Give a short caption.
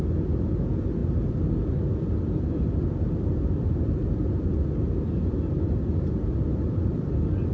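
Steady cabin noise of an Airbus A319-132 in the climb: the low drone of its IAE V2500 engines and the airflow, heard from a window seat by the wing.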